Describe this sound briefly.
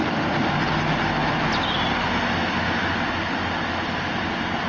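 Class 150 Sprinter diesel multiple unit's underfloor diesel engines running as the train moves off.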